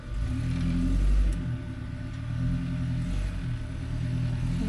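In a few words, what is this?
truck engine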